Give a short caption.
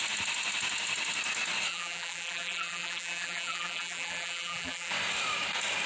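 Battery-operated crawling Spider-Man soldier toy running: its small motor and gears whir with a steady rapid rattle as its plastic limbs crawl across a tile floor.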